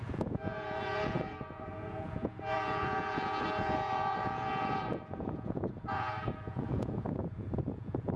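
Diesel locomotive's multi-chime air horn sounding two long blasts and a short one, the pattern of a grade-crossing warning, over a steady low rumble.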